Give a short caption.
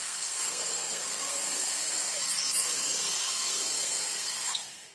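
Dyson cordless stick vacuum cleaner running with a high motor whine.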